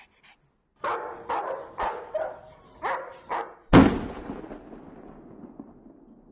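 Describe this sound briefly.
Fireworks going off.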